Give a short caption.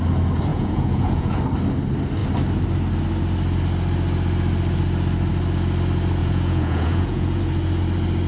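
Engine of a 3-ton tandem-drum road roller running steadily as the roller drives.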